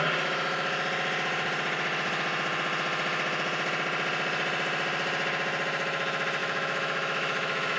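A shop machine running steadily, an even buzzing hum with a fast pulse in it that starts abruptly and holds at one level.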